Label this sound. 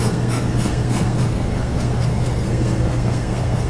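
colored pencil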